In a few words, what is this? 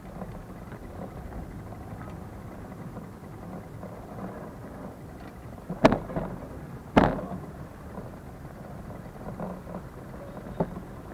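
knock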